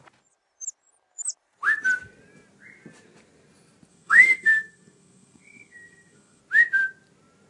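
Whistling traded back and forth between a person and a small shaggy dog copying the whistles: short whistled notes, each answered by a louder, rising whine-like whistle from the dog that levels off into a short held note, three times. Two faint high chirps come about half a second in.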